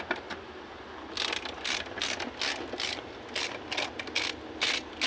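Hand ratchet wrench being worked back and forth on the rear door's hinge bolts, its pawl clicking in short rhythmic bursts of about two to three strokes a second that start about a second in, as the door is taken off.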